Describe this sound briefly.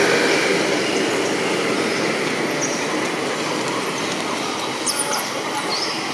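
A motor vehicle passing by.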